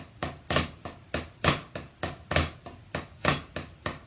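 Drumsticks playing flam triplets on a drum practice pad at 65 beats per minute: steady strikes about three a second, with the first of each group of three accented.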